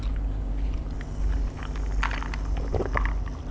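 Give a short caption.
Close-miked chewing and crunching of crispy bánh khọt (small Vietnamese fried rice-flour pancakes).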